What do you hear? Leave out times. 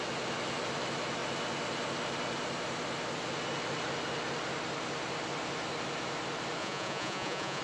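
Heavy engine machinery running steadily: a loud, even drone of many steady tones over a rushing noise.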